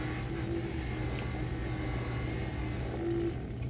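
Bench buffing motor running, its wheel polishing the brass of a trombone bell held against it, with a steady hum and whir. The buffing noise eases down near the end as the bell comes away from the wheel.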